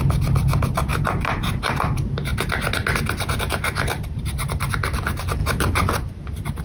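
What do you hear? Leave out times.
Plastic spatula scraping pressed powder eyeshadow out of the palette's pans, in bursts of quick scratchy strokes with short pauses between them.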